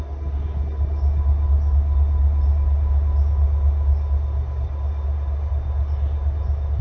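Norfolk Southern 8098, a GE ES44AC diesel-electric locomotive, idling at rest: a steady low rumble with a thin, constant whine above it.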